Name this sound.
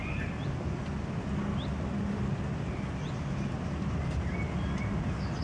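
songbird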